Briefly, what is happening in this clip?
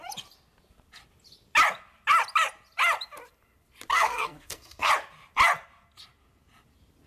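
Small terrier puppy barking sharply and repeatedly at a string trimmer head.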